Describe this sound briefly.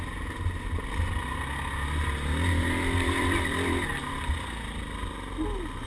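Dirt bike engine running at low revs, its pitch rising and falling as the throttle opens and closes. The bike knocks and rattles over the rough trail.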